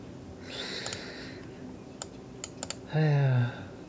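A few sharp, isolated clicks like computer keys, with a soft breathy hiss about a second in, then a brief hum from a man's voice, falling in pitch, near the end.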